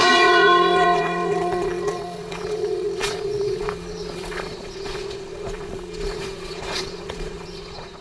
regular repetition of the hour bell
soundmap international: social ambiences/ listen to the people in & outdoor topographic field recordings
castello